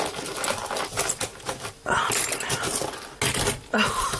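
Small metal costume-jewelry pieces, tangled earrings among them, clicking and clinking against each other as they are handled and pulled apart, with some crinkling rustle.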